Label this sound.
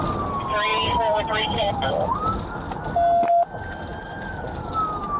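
siren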